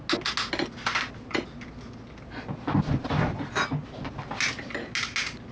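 Sharp clicks of a long-neck utility lighter's trigger pulled again and again without lighting: the lighter doesn't work. A few duller knocks come around the middle.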